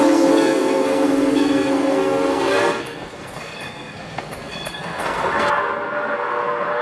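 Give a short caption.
Steam train at close range: steam hissing and coaches rolling by, with long steam whistle blasts held as steady chords.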